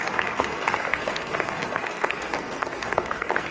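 Audience in a large hall applauding, a steady patter of many hands clapping.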